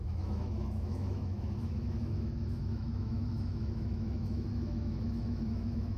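Turbocharged LS-swapped V8 of a Chevy C10 idling steadily just after being started, a loud, even low rumble.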